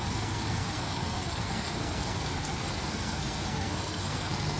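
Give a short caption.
Heavy rain pouring steadily, an even hiss of rain on pavement and standing water, with a low hum underneath.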